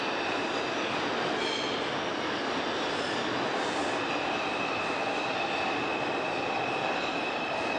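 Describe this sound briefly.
R62A subway train pulling out of the station and running off down the tunnel, a steady noise of wheels on rail.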